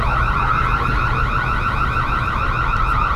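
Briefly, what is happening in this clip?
Police sirens wailing, two slow rising-and-falling wails overlapping, over a low rumble.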